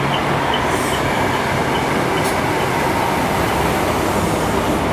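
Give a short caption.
High Speed Train with Class 43 diesel power cars moving along the platform, engines running loud over the rumble of coach wheels on the rails.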